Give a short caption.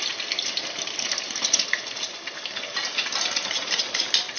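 Beaten eggs frying in hot oil in a pot.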